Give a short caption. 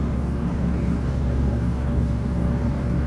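A steady low hum with a light hiss of background noise, unchanging throughout, with no distinct events.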